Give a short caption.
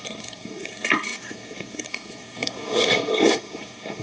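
A person biting and chewing pieces of edible clay, with irregular crisp crunches and several louder bites scattered through.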